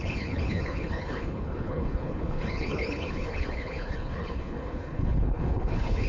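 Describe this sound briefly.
Spinning reel being cranked to retrieve line, its gears whirring in three spurts with short pauses between, over wind rumbling on the microphone.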